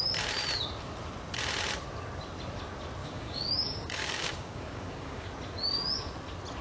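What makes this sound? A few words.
flycatcher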